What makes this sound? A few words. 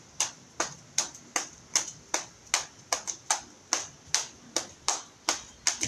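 skipping rope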